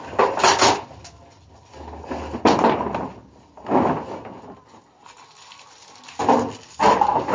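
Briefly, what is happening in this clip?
Plastic drink bottles crackling and clattering as they are handled, stepped on and crushed for recycling.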